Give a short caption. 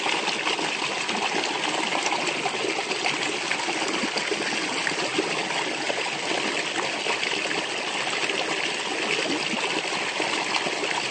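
Shallow rocky stream running over stones: a steady rush and trickle of flowing water, unchanging throughout.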